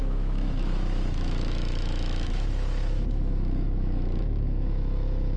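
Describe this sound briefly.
Car audio system playing a hip-hop track loud.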